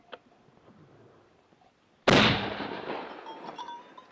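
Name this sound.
shotgun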